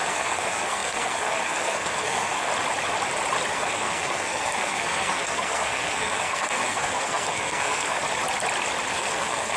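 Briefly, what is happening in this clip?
Shallow stream running over a rocky bed: a steady rush of flowing water with trickling and gurgling over the stones.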